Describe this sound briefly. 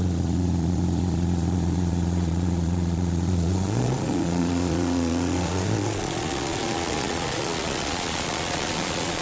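Twin-turbo, direct-injected 427 ci LT5 V8 running on an engine dyno, held at steady revs.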